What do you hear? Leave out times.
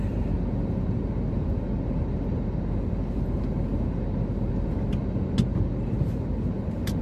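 A car driving, heard from inside the cabin: a steady low rumble of engine and tyres on the road.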